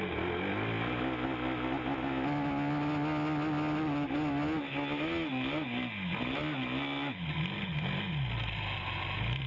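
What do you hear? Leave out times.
2011 Yamaha YFZ 450R SE quad's single-cylinder four-stroke engine revving up and down under throttle while being ridden.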